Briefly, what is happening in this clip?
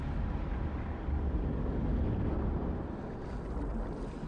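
Choppy sea water sloshing and churning around a person in the water, over a steady deep rumble.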